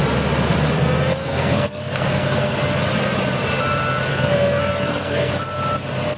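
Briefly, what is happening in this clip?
Diesel engine of a John Deere rubber-tracked dozer running steadily under load as it pushes gravel, with a whine that wavers in pitch.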